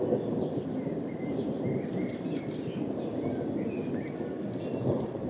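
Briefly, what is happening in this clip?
Thunder rumbling steadily on and on from an approaching thunderstorm, with birds chirping over it.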